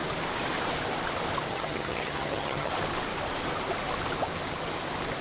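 Steady rush of a creek and small waterfall: water running continuously over rocks.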